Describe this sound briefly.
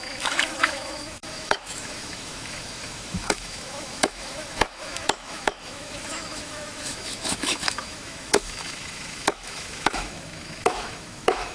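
A run of sharp knife clicks and taps as garlic and ginger are cut by hand, over a steady insect drone.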